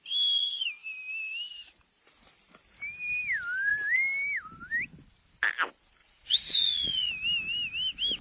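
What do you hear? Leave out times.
A person whistling four short phrases, each a clear tone that glides and wavers up and down.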